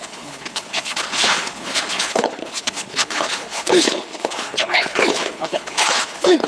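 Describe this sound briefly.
Soft tennis rally.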